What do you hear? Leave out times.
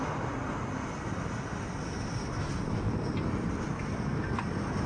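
Kerosene pressure camping stove burning with a loud rushing noise as vaporized kerosene comes out of the burner, the level swelling and fading slowly. The alcohol preheat is still burning, so the stove cannot reach its proper combustion and burns in an uneven, half-way manner.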